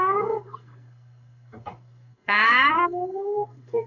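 A young boy's voice sounding out syllables with long drawn-out vowels, one ending about half a second in and a second rising in pitch near the middle, heard over a video call with a steady low hum underneath.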